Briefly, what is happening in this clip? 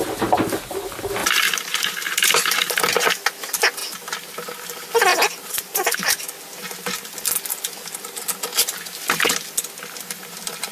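Irregular clicks, taps and knocks of an electric drill being handled and taken apart by hand: the casing, a screwdriver and small parts knocking against each other and the table.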